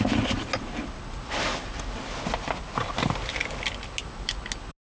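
Handling of a car remote key fob: small sharp plastic clicks and soft rustling as its circuit board is taken out of the shell. The sound cuts off suddenly near the end.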